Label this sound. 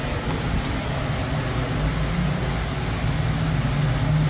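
ambient rumble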